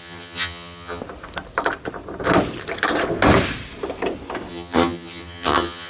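Keys jangling and a key working the trunk lock of a 1960 Studebaker Lark, a run of sharp metal clicks and clunks, then two more clunks as the trunk latch lets go and the lid swings open near the end.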